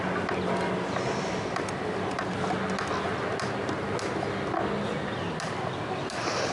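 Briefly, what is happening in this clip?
Hand screwdriver driving a screw into a plywood bird feeder.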